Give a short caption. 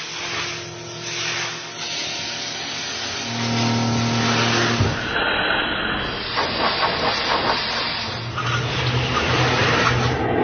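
Hand-held gas torch blasting over a cow's head to singe off the hair, a loud steady rushing hiss with a low hum that swells and fades.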